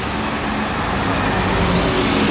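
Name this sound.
bus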